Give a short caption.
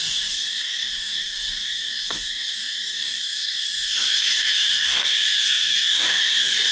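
Steady buzzing chorus of forest insects.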